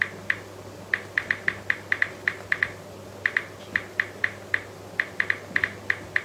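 Smartphone touch-keyboard clicks: short, sharp clicks in an irregular run, about two to four a second, over a faint steady low hum.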